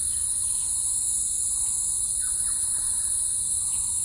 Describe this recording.
Frog calls, Birds singing, Insect sounds, Binaural recordings, Sony PCM D50 + Soundman OKM II